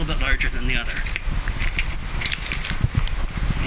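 A man talking over a steady low rumble.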